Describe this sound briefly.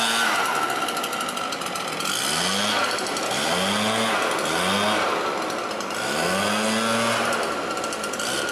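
Chainsaw revved in quick, repeated throttle blips, its pitch rising and falling with each one, over a steady hum of heavy machinery and traffic.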